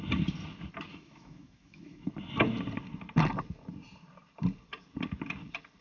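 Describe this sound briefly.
Bicycle being taken off a train.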